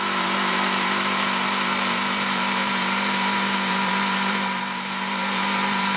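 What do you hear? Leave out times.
CNC milling machine's spindle running steadily as an end mill cuts into a cast-iron brake rotor, a steady whine over a high hiss.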